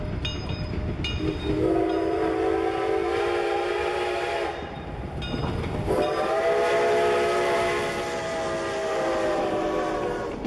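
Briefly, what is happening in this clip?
Steam locomotive chime whistle blowing four long blasts as a steam-hauled passenger train passes, over the steady rumble and clatter of the coaches' wheels on the rails.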